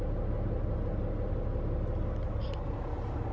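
Steady low rumble of a semi-truck's diesel engine running, heard from inside the cab.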